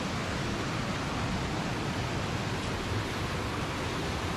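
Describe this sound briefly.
Rushing water of a waterfall cascading over granite rock, a steady, even hiss.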